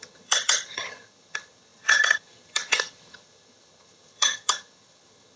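Sharp little plastic clicks and taps, mostly in quick pairs, about ten in all, from handling a round plastic compact of setting powder and a makeup brush.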